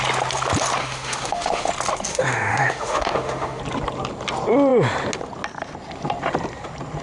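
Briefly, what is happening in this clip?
Hooked redfish thrashing at the surface on the line, splashing and sloshing water beside a kayak, with scattered clicks and knocks.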